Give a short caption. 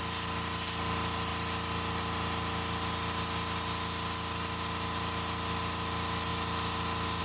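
Airbrush spraying: a steady hiss of air and paint through the nozzle.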